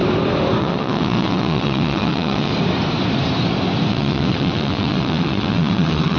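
Steady rumble of road traffic, swelling a little near the end.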